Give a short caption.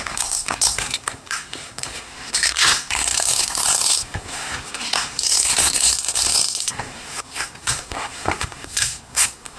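A clear tape-roller applicator rolled and pressed across paper: on-and-off rasping, ratchet-like whirring with many sharp clicks, along with paper and tape handling.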